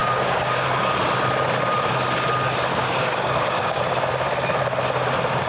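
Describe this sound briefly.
Westland Sea King helicopter hovering, its main rotor and engines giving a steady noise that holds level throughout.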